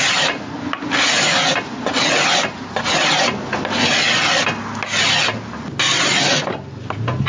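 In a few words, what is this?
card scraper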